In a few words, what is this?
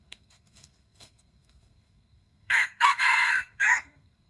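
rooster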